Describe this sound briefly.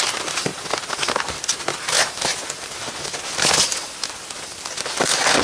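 Light, scattered clicks, taps and rustles of hands handling a Samsung laptop as its plastic lid is closed and pressed shut along the edges.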